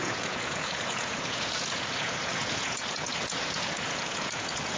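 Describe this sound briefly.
Steady rush of running water.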